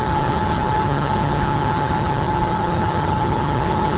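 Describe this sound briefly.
Cessna 172's piston engine and propeller droning steadily in flight, heard from inside the cockpit.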